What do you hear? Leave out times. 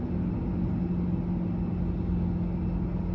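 Airbus A320 cabin during the takeoff roll: the jet engines spool up with a rising whine, and a heavy rumble builds and peaks.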